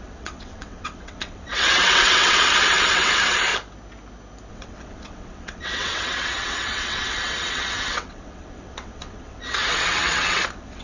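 Small Bosch cordless screwdriver driving a steel bolt into an unthreaded hole in a 3D-printed PLA block. It runs in three short spurts, the last one shorter, with pauses between so the bolt and the PLA can cool. A few light clicks and knocks come near the end.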